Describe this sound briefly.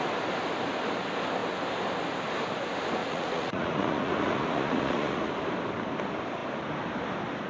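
Sea surf washing against a rocky shore, mixed with wind, as a steady rushing noise that changes level abruptly several times.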